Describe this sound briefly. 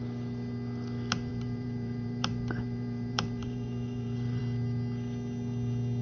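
Handlebar mode-button presses on a Kawasaki H2 SX SE+: about ten short, sharp clicks spaced irregularly, as the suspension values are stepped through. Under them runs a steady low electrical hum.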